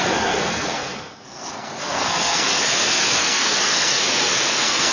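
F/A-18 Super Hornet's twin GE F414 jet engines, a loud, steady rush of jet noise. It dips briefly about a second in, then comes back louder and holds steady: the engines at full power on touchdown during an arrested carrier landing.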